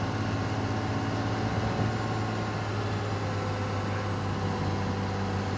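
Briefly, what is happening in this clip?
Tata tipper truck's diesel engine running steadily while the hydraulic hoist raises the loaded dump body.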